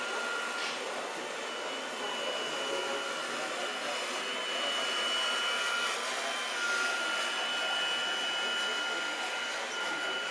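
Small electric motors of radio-controlled scale construction models, a Liebherr L576 wheel loader working beside a MAN truck, whining steadily. Thin high tones come and go over the whir as the machines work.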